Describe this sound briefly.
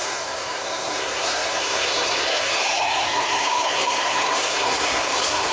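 New York City subway 6 train pulling out of a station.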